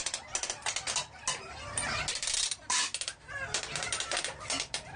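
Hand tools at work on a sand-casting mould: an irregular run of sharp knocks and rattling clicks, several a second.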